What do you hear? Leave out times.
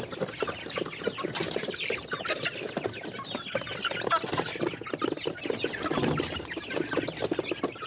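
A flock of hungry young chickens clucking continuously as they feed.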